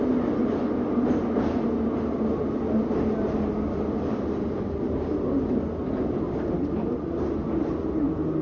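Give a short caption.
Metro train heard from inside the passenger car, running with a steady rumble of wheels and motors. A whine slowly falls in pitch as the train slows into a station.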